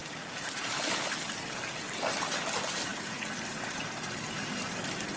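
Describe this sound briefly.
Steady trickle of running water.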